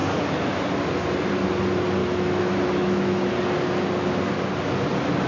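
Steady loud rushing noise with a low steady hum underneath, as from air-moving machinery.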